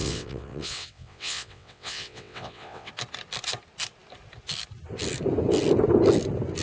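Ratchet wrench clicking in steady strokes, about two clicks a second, as it tightens the mounting bolts of a rail-mounted weighing transducer. A low rumble sits underneath at the start and again near the end.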